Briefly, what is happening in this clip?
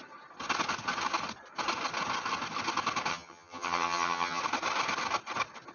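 Handsaw cutting through a wooden plank.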